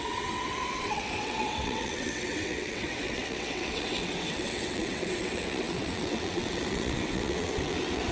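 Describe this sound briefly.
Hitachi Rock ETR521 double-deck electric multiple unit pulling out and gathering speed past.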